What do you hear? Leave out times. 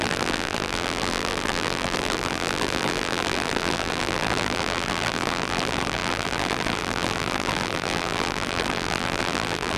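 Steady rush of whitewater rapids on the St. Louis River, running high and fast over rock ledges.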